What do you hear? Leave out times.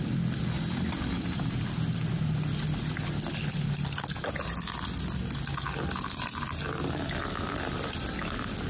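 A thin stream of water pouring over a plastic toy truck and splashing into shallow water below, with scattered small clicks and knocks as the toy is handled.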